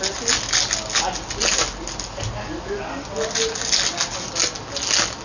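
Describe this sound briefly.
Foil trading-card pack wrappers crinkling and tearing in short crackly bursts as packs are opened and handled.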